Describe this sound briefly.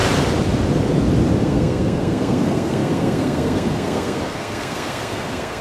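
Sea waves washing in.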